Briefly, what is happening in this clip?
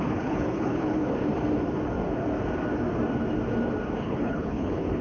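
Iyo Railway electric train approaching and running in along the platform, its running noise growing louder as the cars come alongside, with a steady low hum.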